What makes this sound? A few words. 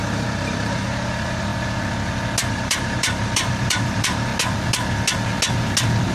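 ratchet wrench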